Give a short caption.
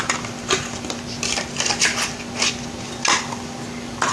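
Plastic audio cassettes and their cases being handled: scattered clicks, clacks and short scrapes of hard plastic picked up and set down on a hard surface.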